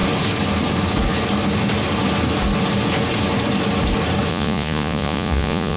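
Steady running machinery: a constant hiss over a low hum, with a soft low thump repeating about every one and a half seconds.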